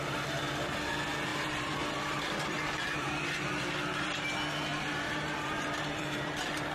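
Zipline trolley running down the steel cable, a steady mechanical whirring hum with a faint rising whine as it gathers speed and a few light clicks.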